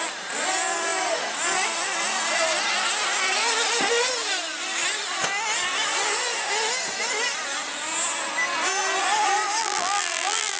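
Several radio-controlled racing buggies with small nitro engines running at once, their high-pitched whines overlapping and constantly rising and falling as the cars accelerate and back off through the corners.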